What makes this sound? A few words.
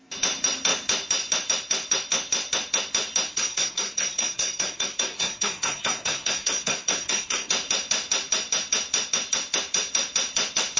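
hammer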